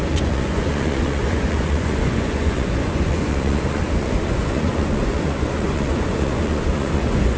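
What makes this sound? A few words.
river rapids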